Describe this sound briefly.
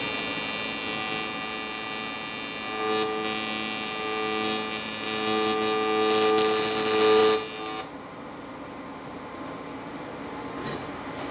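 TIG welding arc on an aluminium fan shroud: a steady electric buzz with hiss.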